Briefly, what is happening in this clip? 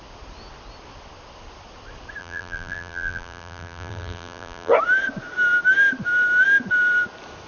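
A person whistling to call a dog.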